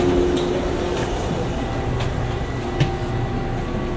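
Interior sound of a JR 189 series electric train car: a steady hum with a few faint clicks.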